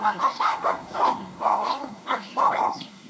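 A dog barking over and over in a steady run, about two or three barks a second.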